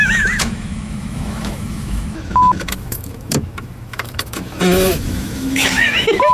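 A woman laughing in short wavering bursts, with scattered clicks, and a steady beep tone that sounds briefly just before two and a half seconds in and again for the last half second.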